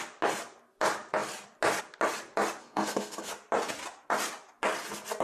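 Chalk scratching on a chalkboard as words are written: a quick run of short, sharp strokes, about two or three a second.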